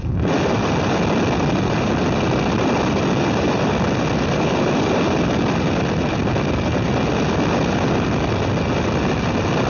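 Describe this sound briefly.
Fairchild PT-19's Ranger inline-six engine and propeller running, heard from the open cockpit with heavy wind rush over the microphone.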